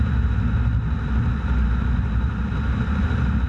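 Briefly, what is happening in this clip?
Steady road and wind noise with an engine drone underneath, picked up by a camera mounted low on the outside of a car cruising at an even speed.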